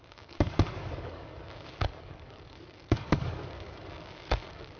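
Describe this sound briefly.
An aerial fireworks display.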